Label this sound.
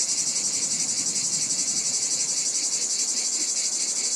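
insects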